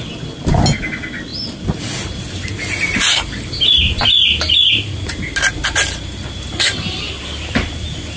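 A metal spoon scrapes and clinks against a stone mortar and a plate as sambal is scooped out. There are several sharp clicks, the loudest about three seconds in. Midway a bird chirps three times in quick succession.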